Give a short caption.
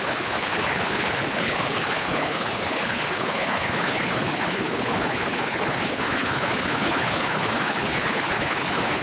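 Mountain river rushing over boulders in white-water rapids, a loud, steady wash of water noise.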